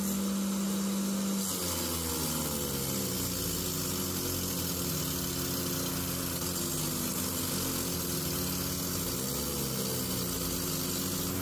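Tractor diesel engines, including a Mahindra 575 DI, working hard under load to drag a sand-laden trolley stuck in soft ground. One engine holds a steady pitch at first. About a second in, several engine notes start rising and dipping as the throttle changes.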